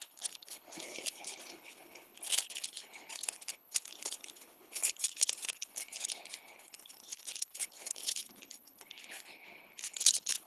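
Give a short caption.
Shock-corded aluminium tent pole sections being pulled apart and folded together: irregular light clicks and clinks of the pole joints, with some rustling, in short bursts.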